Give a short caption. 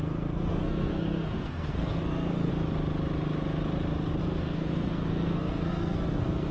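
A road vehicle's engine running steadily while under way, with road noise.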